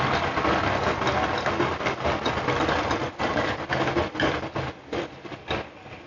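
Rice being poured from a plate into a wok of chicken stock: a light patter with scattered small clicks as the grains fall and the last of them are brushed off the plate. The sound dies away near the end.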